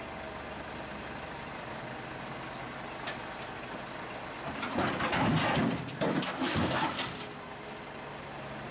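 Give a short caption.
Volvo EC210CL excavator's diesel engine running steadily.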